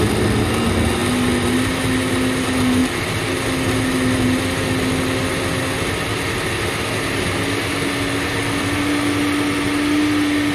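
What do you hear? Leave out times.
Countertop blender motor running steadily, puréeing chopped peppers, onion, tomato and chili with water into a smooth sauce base.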